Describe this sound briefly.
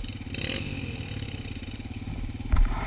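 Dirt bike engine idling steadily.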